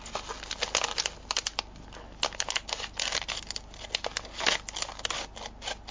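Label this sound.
plastic packaging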